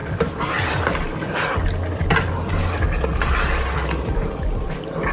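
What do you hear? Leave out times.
A metal spoon stirs and scrapes meat and onions around a stainless steel pot, with repeated clinks against the pot, while the meat fries.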